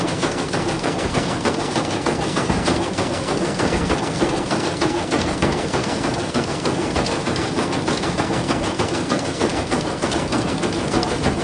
Inside the mill on the roof floor. The sound of a mechanic that is called Plansichter. Two wooden boxes that filter the floor and constantly swing on bamboo sticks.
Enscherange, Rackesmillen, Plansichter
Im Dachgeschoß der Mühle. Das Geräusch einer Konstruktion die Plansichter genannt wird. Zwei hölzerne Boxen die dazu dienen das Mehl zu filtern und mittels Unwuchtantrieb in ständiger Schwingung gehalten, an Bambusstangen befestigt sind.
Dans le moulin, à l’étage sous le toit. Le bruit du mécanisme intitulé planchister. Deux caisses en bois qui filtrent la farine en se balançant régulièrement sur des bâtons de bambou.
Enscherange, Luxembourg, 23 September 2011